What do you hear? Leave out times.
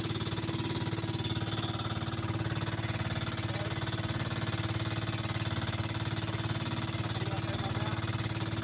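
A fishing bangka's engine running steadily with a fast knocking beat.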